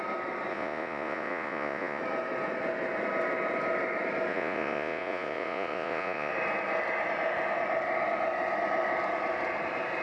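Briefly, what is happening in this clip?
MTH O-gauge GE Evolution-series diesel locomotives and train running on three-rail Fastrack: a steady rumble of wheels on track with a steady motor hum.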